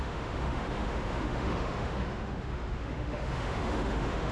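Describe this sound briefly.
Passenger ferry under way: a steady low engine drone beneath the wash of water along the hull, with wind on the microphone.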